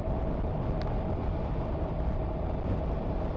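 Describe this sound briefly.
Wind rushing over the microphone of a camera mounted on a moving motorcycle, with a steady hum running underneath.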